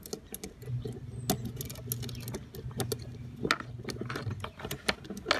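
Scattered light metallic clicks and taps from a scooter's throttle cable end and its small nuts being handled at the carburetor linkage, over a faint low hum.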